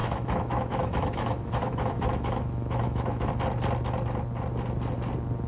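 Manual typewriter being typed on rapidly, about seven keystrokes a second, with a brief pause about three seconds in. The typing thins out and stops about five seconds in.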